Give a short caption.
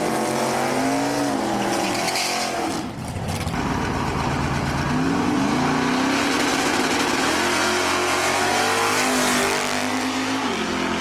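Drag race car engines at the starting line, idling and being revved up and down over and over. The sound changes abruptly a couple of times as it switches from one car to another.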